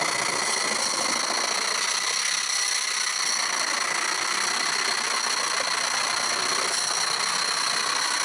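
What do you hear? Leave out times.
Coal-fired vertical-boiler model steam locomotive running along garden-railway track.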